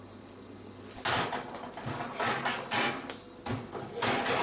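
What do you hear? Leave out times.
A run of sharp knocks and clatters, irregular and sometimes several in quick succession.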